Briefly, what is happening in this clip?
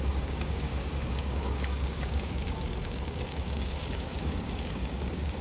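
Pork steaks and button mushrooms sizzling on a grill, a steady faint crackle, with a low rumble underneath.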